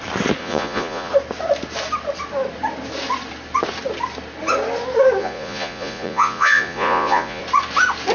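A litter of four-week-old puppies playing together, giving many short, squeaky cries and small barks that overlap. The loudest cry comes about two-thirds of the way through.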